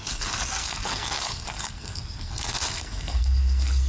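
Plastic mailer bag and bubble wrap crinkling and rustling in short bursts as they are handled and pulled apart. A low rumble comes in near the end.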